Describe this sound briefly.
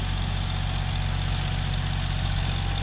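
Diesel tractor engines running steadily under heavy load while pulling loaded trolleys through sand.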